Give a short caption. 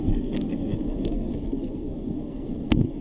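Breaking surf and whitewater rushing and sloshing around a microphone held at water level, a steady churning noise with wind on the microphone. Two sharp clicks stand out over it.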